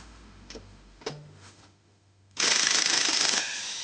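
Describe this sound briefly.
White foam packing sheets rustling and crinkling as they are handled and laid over a wooden pallet.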